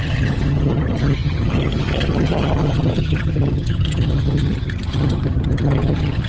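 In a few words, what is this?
wind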